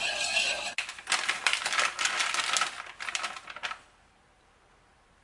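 A wire whisk beating dry cake mix in a plastic mixing bowl: rapid clicking and scraping strokes against the bowl, with a brief pause about a second in, stopping about four seconds in.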